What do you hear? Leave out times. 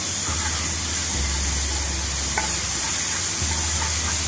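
Diced mushrooms and onion sizzling in oil in a non-stick frying pan while a wooden spatula stirs them: a steady frying hiss with a few light scrapes and taps of the spatula.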